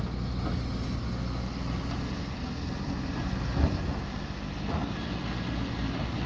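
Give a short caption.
JCB backhoe loader's diesel engine running and revving under load as it works earth. Several sharp knocks and clanks of the bucket and stones break through at irregular intervals.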